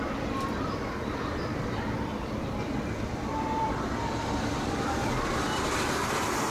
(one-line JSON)
{"title": "Katamon, Jerusalem, Israel - School and birds", "date": "2015-03-11 13:00:00", "description": "Elementary school recess, passing traffic, overhead jet, birds (swifts, sparrows, and blackbirds among others)", "latitude": "31.77", "longitude": "35.21", "altitude": "754", "timezone": "Asia/Jerusalem"}